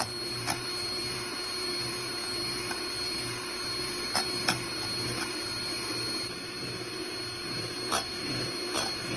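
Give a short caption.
Electric hand mixer running steadily with a high whine, its twin beaters whipping eggs and sugar in a glass bowl to a thick, ribbony stage.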